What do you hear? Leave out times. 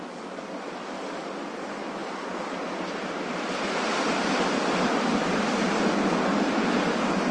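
Ocean surf washing onto a beach.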